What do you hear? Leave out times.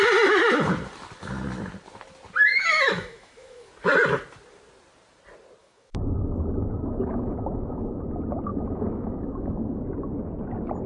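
Horse whinnying.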